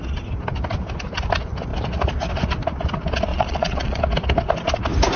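Wooden stir stick scraping and clicking against the bottom and sides of a plastic mixing cup as it stirs dark tint into a liquid, a quick run of light scrapes and ticks with a couple of stronger knocks near the end.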